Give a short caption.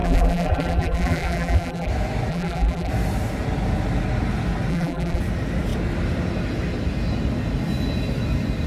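Train passing at close range.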